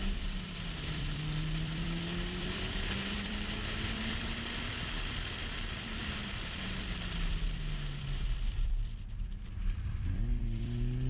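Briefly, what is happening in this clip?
Car engine driven hard through a slalom.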